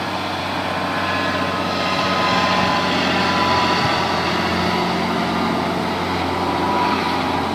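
Tanker truck driving past, its engine and tyre noise growing louder to a peak about two and a half to three and a half seconds in, then slowly fading away.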